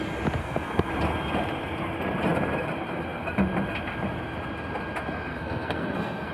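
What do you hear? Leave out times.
Scania refuse truck running while its rear bin lifter tips a wheelie bin into the hopper, with a steady high whine.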